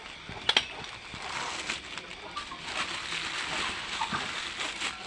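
Thin clear plastic bags crinkling and rustling as they are opened and handled, with a sharp double click about half a second in.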